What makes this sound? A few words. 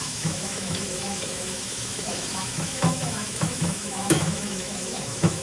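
deep frying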